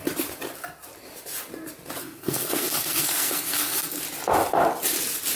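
Cardboard box flaps and the plastic wrapping around a replacement battery pack rustling and crinkling as the pack is lifted out, from about two seconds in. There are two sharp knocks partway through.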